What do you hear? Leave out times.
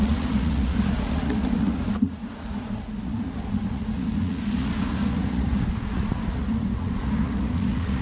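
Road traffic on a wet road: car tyres hissing on wet tarmac as vehicles pass close by, over a constant low hum, with the level dipping briefly a few times.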